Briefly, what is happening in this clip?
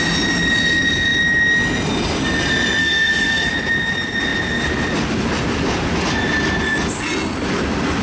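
CSX mixed freight train of tank cars and hoppers rolling past, its wheels running steadily over the rails.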